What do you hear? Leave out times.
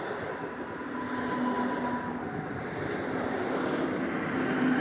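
ED161 electric multiple unit running on the rails as it pulls through the station.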